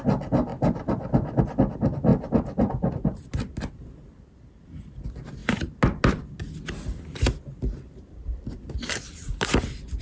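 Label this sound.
scratch card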